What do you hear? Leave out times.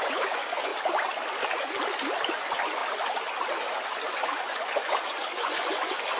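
Mountain stream rushing over rocks in small white-water rapids: a steady, even rush of water with many small splashes in it.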